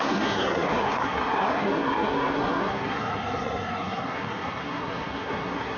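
Street ambience: a steady rush of passing traffic that slowly grows quieter.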